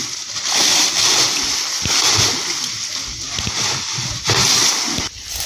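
Plastic tarp rustling and crumpling as it is pulled off an engine and bundled up, in several swishing surges, the loudest near the end.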